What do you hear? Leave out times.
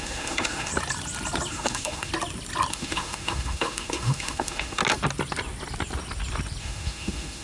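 A pot bubbling at the boil over a wood fire, with scattered sharp clicks and knocks.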